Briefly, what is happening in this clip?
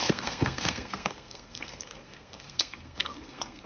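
Close-miked eating sounds: wet, sticky clicks, smacks and squelches from chewing and from gloved hands pulling at a sauce-soaked piece of braised pork.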